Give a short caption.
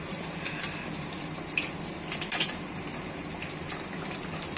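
A samak-flour puri deep-frying in hot ghee in a metal kadhai: a steady bubbling sizzle, broken by a few sharp clinks of a perforated slotted spoon against the pan.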